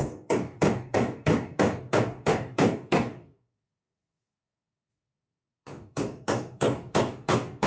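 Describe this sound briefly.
Hammer driving a nail into a wooden wall stud. A few scattered taps come first.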